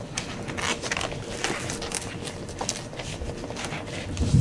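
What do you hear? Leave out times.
Close handling noise of a gloved hand stroking and rubbing a newborn kitten on a cloth pad.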